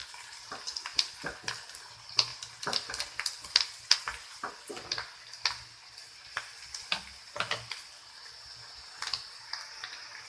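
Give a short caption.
Sliced onions frying in hot mustard oil in a kadhai, a steady high sizzle with frequent sharp crackles of spitting oil, while a spatula stirs and scrapes them in the pan. The onions are being fried until golden.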